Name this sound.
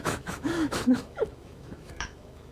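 laughter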